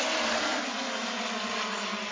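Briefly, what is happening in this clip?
A pack of USAC midget race cars' four-cylinder engines racing past at speed, several engines at once. Their pitch falls and the sound fades a little as the pack moves away.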